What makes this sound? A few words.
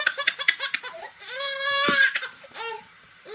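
baby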